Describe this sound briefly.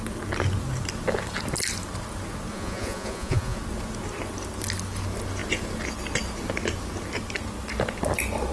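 Close-up mouth sounds of chewing a bread-and-pâté sandwich with the lips closed.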